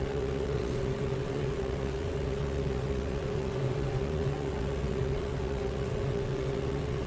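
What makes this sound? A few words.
machine hum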